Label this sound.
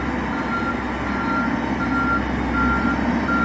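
backhoe loader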